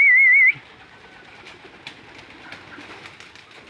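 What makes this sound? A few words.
whistle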